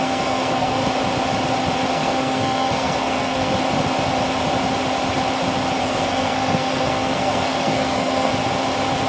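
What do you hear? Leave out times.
Dell Dimension E521's BTX CPU cooling fan running at high speed under full CPU load: a steady rush of air with a constant humming tone in it.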